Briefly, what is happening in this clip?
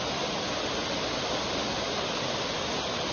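Waterfall and stream water rushing steadily over rock ledges and into a pool, a constant even wash of sound with no breaks.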